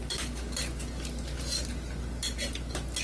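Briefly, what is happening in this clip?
Scattered sharp clinks and taps of plates and utensils as people eat a meal at a table.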